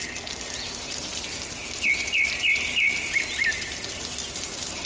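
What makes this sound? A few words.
chirping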